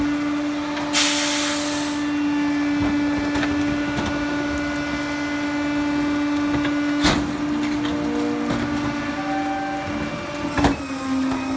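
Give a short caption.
Pak-Mor rear-loader garbage truck running its packer cycle.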